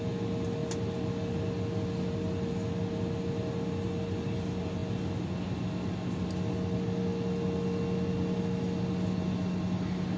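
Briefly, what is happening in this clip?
Cabin noise of an Embraer E-175 airliner taxiing at low power, heard from a window seat over the wing: its turbofan engines and cabin air make a steady hum with a few held tones.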